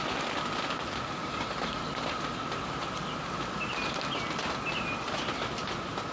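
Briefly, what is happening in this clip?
Chorus of Brood II periodical cicadas heard from a distance: a steady, even drone, with scattered light clicks.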